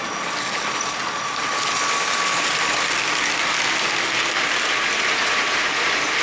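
Lego trains running on plastic track: small electric motors whirring with a steady high whine, and plastic wheels clicking and rattling over the track. The sound grows louder about one and a half seconds in as a train passes close by.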